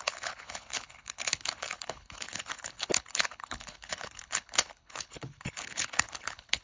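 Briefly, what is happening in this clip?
GAN 356 Air 3x3 speed cube being turned quickly by hand.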